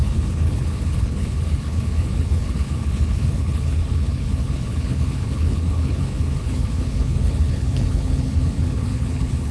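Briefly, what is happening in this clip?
Steady low rumble of a moving bus, engine and road noise heard from inside the cabin.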